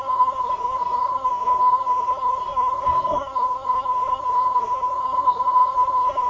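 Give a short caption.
Steady single-pitch test tone with a light hiss from a Mustang 3000 FM CB radio's loudspeaker, as the receiver demodulates a signal generator's test signal while its IF transformer cores are trimmed during alignment.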